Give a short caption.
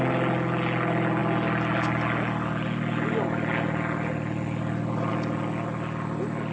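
Single-engine propeller light airplane's engine and propeller drone, steady throughout.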